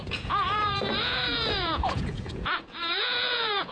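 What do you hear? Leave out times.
A baby crying.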